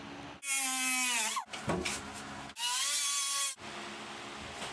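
Cut-off wheel cutting rusted sheet-metal floor in two bursts of about a second each: a high whine over a gritty hiss, the pitch sagging at the end of the first burst and climbing at the start of the second. A fan hums steadily between them.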